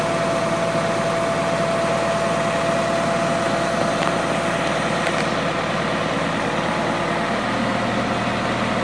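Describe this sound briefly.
Idling engine of a Mitsubishi crane truck running its truck-mounted hydraulic crane, a steady hum.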